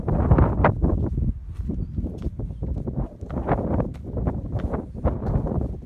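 Wind buffeting the microphone in an uneven low rumble, with footsteps climbing concrete stairs.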